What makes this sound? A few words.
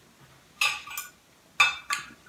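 cutlery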